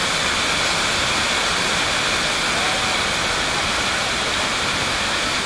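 Krangshuri waterfall in full spate, its water rushing steadily into the plunge pool as an even, constant noise, a little quieter near the end.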